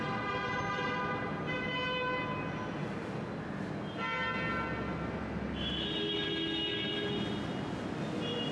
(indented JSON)
{
  "title": "Domtex building, Hamra, Lebanon - Beirut Apartment walk",
  "date": "2004-03-11 12:10:00",
  "description": "walking through empty apartment, car horns. Binaural recording, DPA mics",
  "latitude": "33.90",
  "longitude": "35.48",
  "altitude": "67",
  "timezone": "Asia/Beirut"
}